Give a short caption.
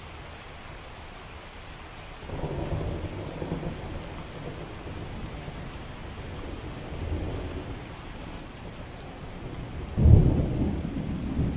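Steady rain falling.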